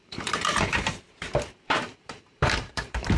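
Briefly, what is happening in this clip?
Irregular knocks, clicks and rattles of a VCR tape mechanism.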